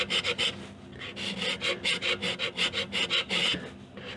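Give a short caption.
Hand scraper cutting the port face in the steam chest of a Skinner steam engine.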